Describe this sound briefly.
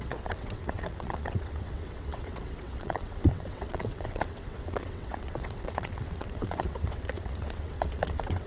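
Small kindling fire crackling, with scattered irregular light pops and ticks as it catches in a folding fire pit, over a low steady rumble.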